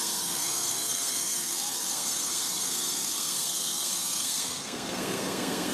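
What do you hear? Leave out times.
Granite slab polishing machinery running steadily.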